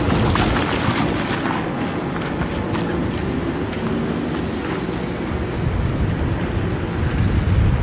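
Wind blowing on the microphone: a steady rushing noise, with a stronger low rumbling gust near the end.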